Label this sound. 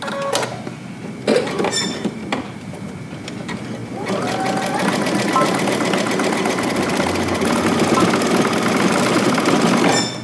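sewing machine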